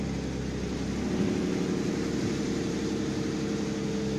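Car engine running steadily, a constant drone with a low hum beneath it.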